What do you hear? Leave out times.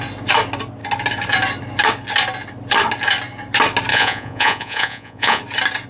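A long steel rod rammed repeatedly down inside a stock Harley exhaust pipe, clanking metal on metal against the catalytic converter core to knock it out.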